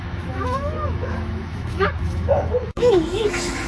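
An animal whining in short calls that rise and fall, over a steady low hum. A louder call comes after a cut about three seconds in.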